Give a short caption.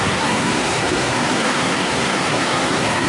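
Stream water rushing in a steady, loud flow.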